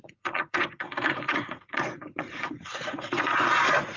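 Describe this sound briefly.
Battery DC cables being handled and pushed into the inverter's push-in DC terminal blocks: a string of short scrapes and knocks of cable insulation rubbing against plastic.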